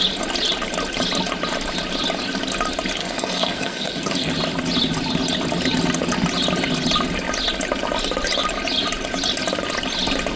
A water duct running from a public fountain.